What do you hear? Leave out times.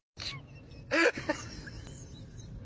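A cat meowing.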